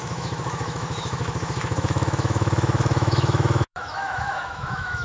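A small engine running with a fast, even pulse, growing louder for about four seconds and then cutting off abruptly. Short, wavering bird calls follow near the end.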